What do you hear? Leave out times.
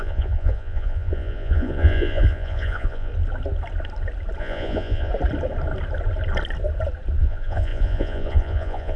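Underwater sound picked up by a camera in open ocean: a steady low rumble of moving water, with scattered faint clicks and gurgling.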